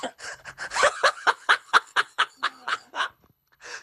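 A person laughing hard in quick, rhythmic bursts, about five a second, breaking off about three and a half seconds in and starting again near the end.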